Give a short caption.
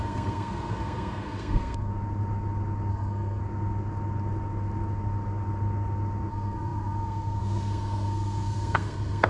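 Kitchen handling sounds over a steady electrical hum.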